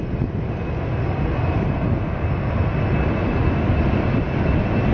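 Four-engine Boeing 747 at takeoff power on its takeoff roll toward the listener: a loud, steady, deep rumble with a faint high whine over it.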